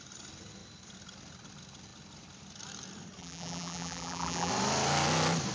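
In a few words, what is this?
buggy engine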